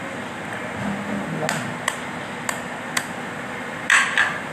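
Light clicks of eggs and a spoon against a ceramic plate, then two sharper knocks about four seconds in as an egg is tapped to crack it.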